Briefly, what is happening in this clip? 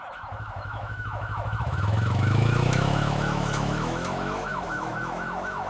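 Police car siren in a rapid warble, growing louder as the vehicle approaches.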